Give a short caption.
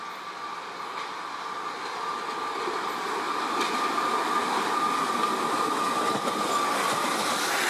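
Vintage New York City subway train running past at close range.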